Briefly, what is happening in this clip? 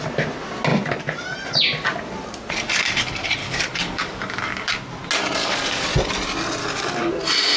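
Hands working sweet-bread dough in a plastic bowl: scattered soft knocks and clicks.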